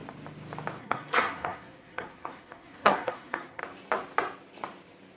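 Wire whisk beating thin cake batter in a bowl, the wires knocking against the bowl's side in an irregular run of sharp clicks, loudest about a second in and again between two and a half and four seconds in. The batter is being whisked until it is free of lumps.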